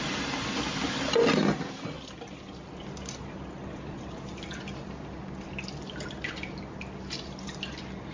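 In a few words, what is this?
sink water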